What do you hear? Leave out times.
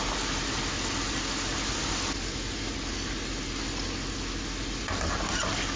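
Potato sticks frying in hot oil in a frying pan, a steady sizzle, with short knocks and scrapes of a metal skimmer as the fries are lifted out and dropped into a bowl.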